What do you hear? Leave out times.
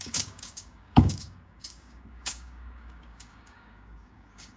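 A cat scampering on a hard wooden floor: quick taps and clicks of paws and claws.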